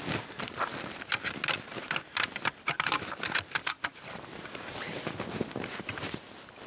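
A quick, irregular run of sharp metallic clicks and rattles as a scoped rifle is handled in the prone position, starting about a second in and lasting about three seconds, with soft rustling around it.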